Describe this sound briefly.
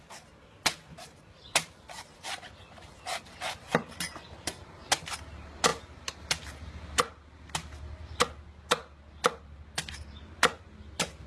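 Large knife chopping the husk off a green coconut.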